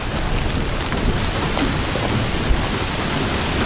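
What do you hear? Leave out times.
Steady rain falling through a forest, with scattered drops ticking nearby.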